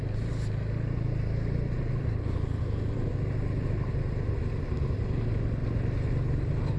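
Motorcycle engine running steadily while riding: a constant low engine hum under a continuous rush of wind and road noise.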